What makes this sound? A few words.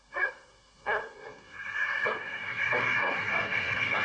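dog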